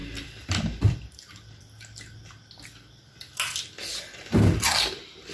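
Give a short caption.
Pani puri (golgappa) being eaten whole.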